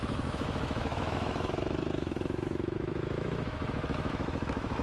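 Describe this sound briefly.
Single-cylinder 690 dual-sport motorcycle engine running under varying throttle on a rough dirt trail.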